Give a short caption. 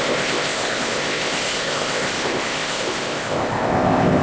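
Scrap metal shredder running as a car body is fed down its infeed chute: a steady, dense crashing noise with no single knocks standing out.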